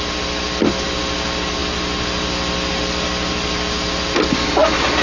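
Steady electrical mains hum, broken by a sharp click about a second in and a few softer clicks near the end.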